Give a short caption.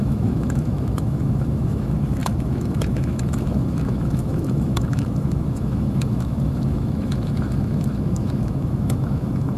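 Cats eating dry kibble from plastic bowls: scattered crunches and small clicks over a steady low rumble.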